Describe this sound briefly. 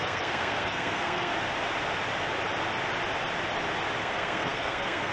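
Vauxhall Astra VXR running on the rollers of a chassis dyno during a power run, heard as a loud, steady rush of noise in which no rising engine note stands out.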